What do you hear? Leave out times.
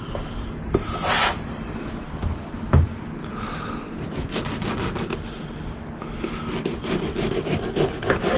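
Kitchen handling noises during food preparation: irregular rubbing and scraping with a few sharp knocks.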